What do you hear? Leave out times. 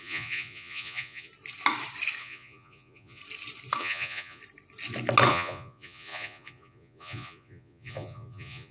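Silicone spatula stirring popcorn coated in peanut butter sauce inside a metal pressure cooker: irregular rustling, scraping strokes, some of them sharper where the spatula hits the pot.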